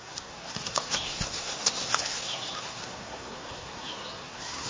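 A young goat's hooves tapping and scuffing on dry dirt as it hops about, scattered irregular taps, with a few brief high chirps.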